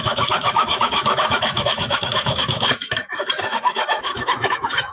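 Rapid back-and-forth scraping of a flat metal blade or file along the rim of a pressure-cooker lid, trueing up its dented, poked-at edge. It is brief, with a short pause about three seconds in.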